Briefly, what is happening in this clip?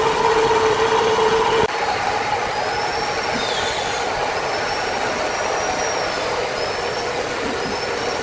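Horizontal band sawmill running, its blade cutting lengthwise through a large hardwood log with a steady machine noise.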